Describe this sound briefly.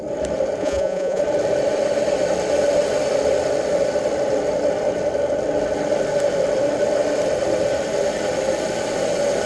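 A 1 HP, 220 V washing-machine universal motor running unloaded at high speed on 12 V DC from a UPS battery, with a steady pitched whir.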